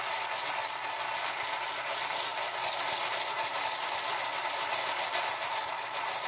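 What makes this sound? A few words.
sugar pearls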